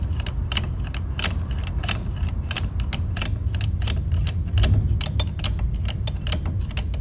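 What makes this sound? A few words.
ratchet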